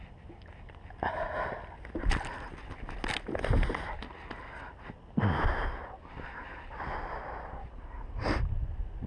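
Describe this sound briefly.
Fish being emptied from a mesh keepnet back into a lake: irregular splashing and sloshing of water in several surges. Between them come a few sharp knocks and rustles as the wet net is handled.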